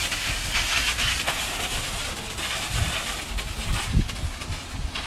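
High-pressure washer jet hissing as it blasts a dump truck's wheels and underbody, with water splashing and running off. From about halfway through, uneven low rumbling knocks join in.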